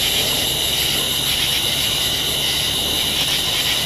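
Steady night chorus of crickets trilling, a constant high-pitched drone over a faint hiss.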